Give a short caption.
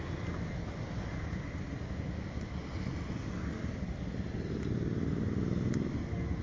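Road traffic: cars and motorbikes driving past on a wide city street. The noise stays steady.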